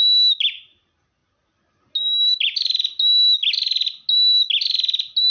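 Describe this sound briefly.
Red-headed prenjak (a prinia) singing: loud, shrill, high repeated phrases delivered in quick bursts of two to four strokes, with short pauses between bursts.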